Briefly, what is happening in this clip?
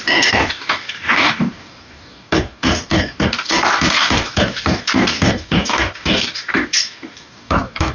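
Hammer striking a cold chisel in quick repeated blows against brick, with a sharp metallic clink to each strike.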